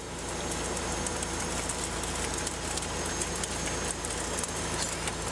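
Fishing boat's diesel engine running steadily, a continuous low drone.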